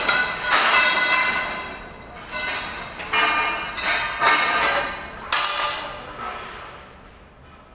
Next to the Louvre, Paris, France - Disassembling a scaffold in front of the Louvre, Paris.
Disassembling a scaffold in front of the Louvre, Paris.